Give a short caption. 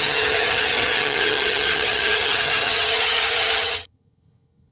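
Electric drill in a homemade horizontal drill press spinning up and running steadily as it bores into a clamped wooden board.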